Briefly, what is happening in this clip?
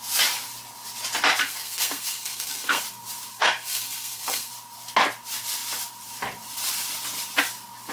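Plastic grocery bags rustling and crinkling while packaged groceries and jars are set down on a wooden table, with frequent sharp knocks and clacks.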